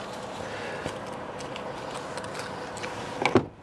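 Lorry cab door being unlatched and pulled open, with a sharp loud clunk near the end, over a steady hum with a few small clicks.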